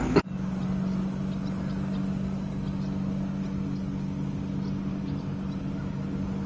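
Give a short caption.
Steady low mechanical hum at an even pitch, like an idling engine.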